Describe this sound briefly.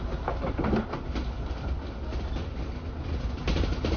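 Cabin ride noise of an Alexander Dennis Enviro400 double-decker bus under way: a steady low engine and road rumble with a faint steady whine, broken by knocks and rattles from the body as it runs over the road.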